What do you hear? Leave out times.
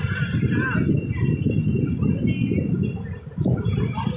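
Ocean surf washing up a sandy beach as a steady rush.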